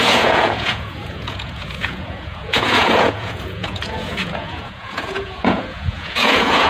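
Scoops of sandy potting mix (Malang sand and soil) being tipped from a trowel into a pot around a newly planted tree: three short rustling pours, about three seconds apart. A single sharp knock comes between the second and third pour.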